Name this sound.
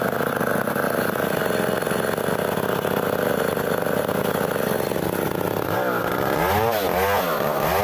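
chainsaw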